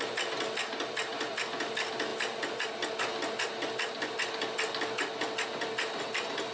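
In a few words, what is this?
sewing machine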